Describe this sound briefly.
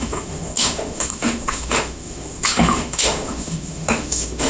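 Close-up eating sounds: wet chewing and lip smacking on sauce-coated fried chicken, with sticky clicks as fingers pull the meat apart.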